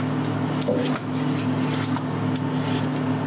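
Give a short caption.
Vegetable peeler scraping the skin off a daikon radish in repeated short strokes, over a steady low hum.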